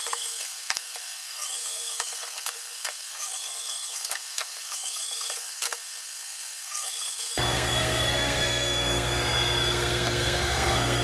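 Woodshop saws, faint. First a short sound repeating about every second as boards are crosscut on a sliding miter saw. Then, from about seven and a half seconds in, a table saw motor running with a steady hum.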